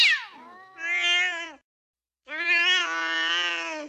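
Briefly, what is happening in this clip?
Cats yowling and caterwauling as in a fight.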